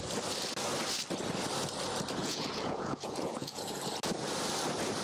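Water falling and splashing down a partly frozen waterfall, a steady loud rushing.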